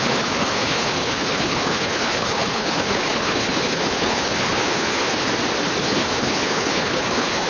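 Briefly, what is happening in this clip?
Whitewater of a cascading woodland stream rushing over boulders: a loud, steady, unbroken rush of falling and tumbling water.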